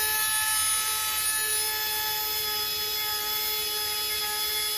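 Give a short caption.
Small high-speed electric drill running steadily with a high whine, as in drilling or shaping Tulsi wood beads.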